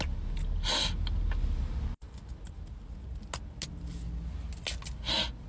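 Close handling sounds with no speech: a short rustle, then a few sharp clicks and another short rustle, from hands working a lip balm stick and hair.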